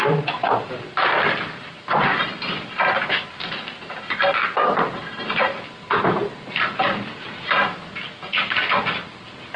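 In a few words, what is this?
metal clanking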